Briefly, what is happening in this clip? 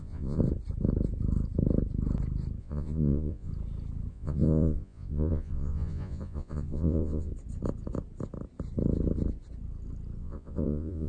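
Domestic cat purring close up while its head is stroked.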